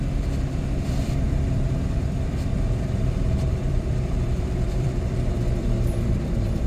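Engine and road noise of a vehicle driving at a steady speed: a steady low drone with a faint steady hum above it.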